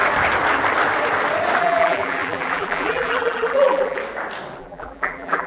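Audience applauding a stage performance with dense, steady clapping. The clapping thins about four and a half seconds in, then picks up again.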